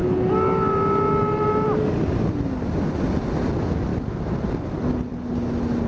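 Kawasaki ZZR600 inline-four sportbike engine pulling under acceleration, its tone rising slowly for about two seconds and then falling away. Heavy wind rush on the microphone runs under it, and a lower, steady engine note comes in near the end.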